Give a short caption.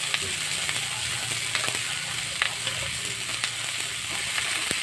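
Whole crabs frying in hot oil in a pan with garlic and onion.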